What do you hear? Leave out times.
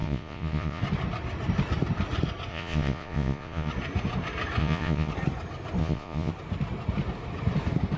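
Passenger coaches of a WDM-3A diesel-hauled train rolling past close by, wheels clattering rhythmically over the rail joints.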